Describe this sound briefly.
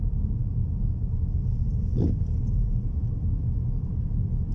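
Steady low rumble of a moving car heard from inside the cabin, with a few faint scattered ticks and a couple of brief louder bumps.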